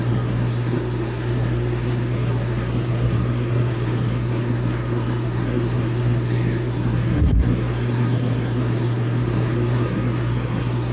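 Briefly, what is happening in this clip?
Steady low mechanical hum of a reef aquarium's running equipment, such as its pumps.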